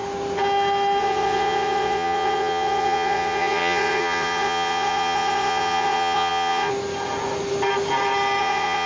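Water-cooled 2.2 kW spindle of a mini CNC router whining at a steady pitch as its cutter engraves an aluminium plate under coolant. The upper tones of the whine thin out briefly about seven seconds in, then return.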